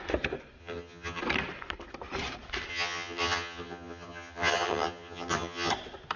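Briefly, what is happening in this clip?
Scattered plastic clicks, knocks and rubbing as the pickup truck's side mirror housing and chrome skull cap are handled and worked loose.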